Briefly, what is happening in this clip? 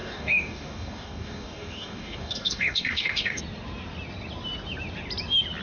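Nightingale singing in short separate phrases of whistled notes and rapid repeated notes.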